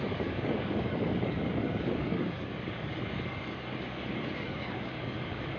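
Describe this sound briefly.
Small motorcycle engine running steadily while riding along a dirt lane, with wind buffeting the microphone.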